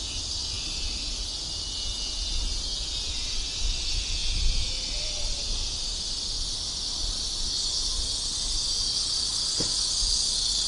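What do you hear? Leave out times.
Steady chorus of summer insects: a continuous high buzzing that swells and fades slightly.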